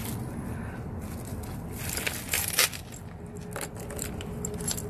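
Costume jewelry clinking and rattling as hands sort through a pile of metal chains and beads: quiet, scattered small clicks. A faint steady tone comes in about three seconds in.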